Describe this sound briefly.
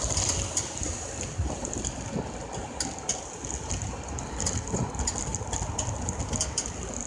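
Road and wind rumble from a vehicle moving through city traffic, with frequent knocks and rattles on the microphone as the camera shakes.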